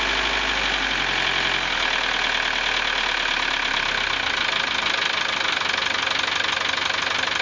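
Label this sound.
marine diesel engine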